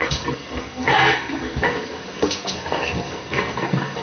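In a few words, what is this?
push cart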